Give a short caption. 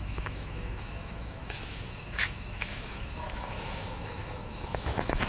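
Night insects trilling steadily at two high pitches.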